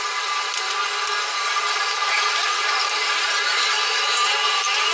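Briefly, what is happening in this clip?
Small clicks and scrapes of a screwdriver working on laptop parts, over a steady high-pitched whine.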